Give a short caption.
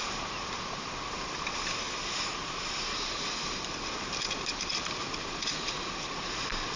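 Steady sea and wind noise on the shore.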